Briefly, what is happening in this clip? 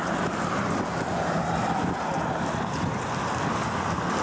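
Road traffic on a city street: motor vehicles running past, with a steady low engine drone that slides slowly down in pitch.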